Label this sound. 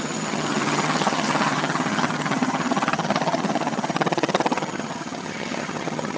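helicopter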